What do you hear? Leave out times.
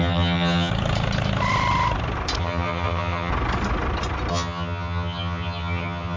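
Tractor engine running, loud in stretches and dropping back between them.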